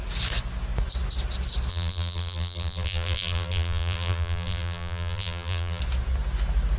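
Close-miked handling of plastic makeup products: small clicks and taps, with a fast run of ticking clicks from about one to three seconds in, then a few scattered clicks.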